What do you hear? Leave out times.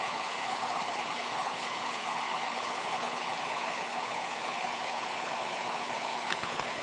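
Idylis 12,000 BTU single-hose portable air conditioner running: a steady rush of fan air with a constant hum from the unit.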